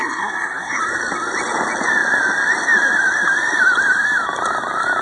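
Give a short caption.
Geared-low 55-turn brushed crawler motor and drivetrain of an HG P601 6x6 RC truck whining under throttle.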